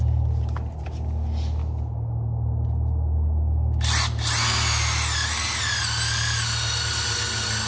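Milwaukee M12 Fuel cordless drill starting up about three and a half seconds in and running steadily at speed with a high motor whine, over a steady low hum.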